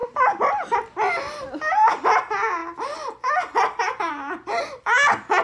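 Girls laughing hard: high-pitched giggles and squeals in quick runs broken by short pauses.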